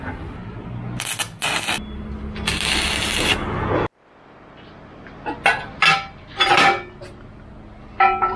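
Steel lid, hinge and fittings of a homemade gas-pipe smoker clanking and clinking as they are handled, the knocks ringing briefly. About two and a half seconds in there is a short hissing burst that cuts off suddenly.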